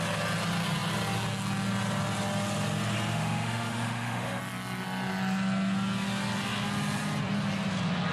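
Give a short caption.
Several tuner-class race cars running laps on a short oval, their engines rising and falling in pitch as they speed up and back off. Two or more engine notes overlap as the cars pass close together.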